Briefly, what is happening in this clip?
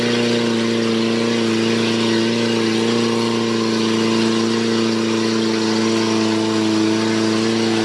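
Suzuki 4x4's engine running under load in deep mud, its pitch wavering up and down with the throttle.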